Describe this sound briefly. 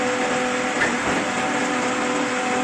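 Trailer-mounted concrete pump's engine running.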